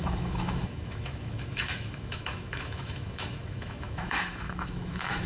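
Light taps and clicks of hands handling a whole cabbage on a wooden cutting board, with one sharp knock about four seconds in and a smaller one a second later, over a steady low hum.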